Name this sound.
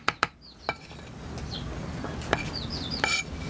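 cleaver chopping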